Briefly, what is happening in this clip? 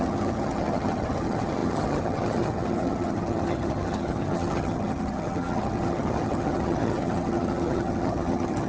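Routemaster coach's diesel engine running under way with a steady drone, heard from the front of the bus.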